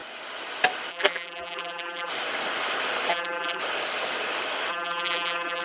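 A few small clicks and taps of wire and pliers being handled as hookup wires are crimped onto BNC connector solder lugs, over a steady hiss that builds up in the first two seconds and then holds.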